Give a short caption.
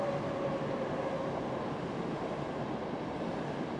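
A vehicle passing by.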